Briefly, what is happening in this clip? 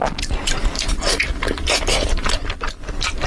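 Chewing and biting of thick slices of raw salmon, a continuous run of quick, sharp mouth clicks.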